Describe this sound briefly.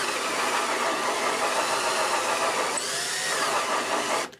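Cordless drill turning a hole saw through a cedar board, the motor's pitch rising and falling as the saw bites and frees.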